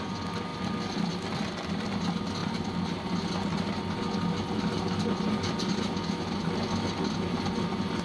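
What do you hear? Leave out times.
A feed pellet mill driven by an electric motor runs steadily, pressing feed mash into pellets, with a constant hum and steady whine.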